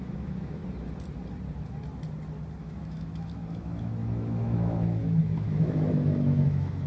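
Engine of a passing motor vehicle, growing louder from about a third of the way in, shifting in pitch at its loudest, then fading near the end. A few light clicks come early on, over a steady low hum.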